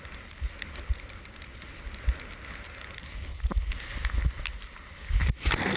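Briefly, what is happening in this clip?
Wind and water rushing past a head-mounted action camera while windsurfing.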